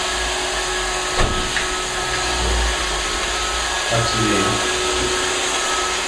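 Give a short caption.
iRobot Roomba robot vacuum running on a tile floor: a steady whir of its motors and brushes with a couple of steady tones in it. A few sharp knocks break through it.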